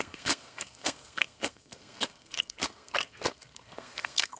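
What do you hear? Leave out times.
Close-miked chewing of crunchy food.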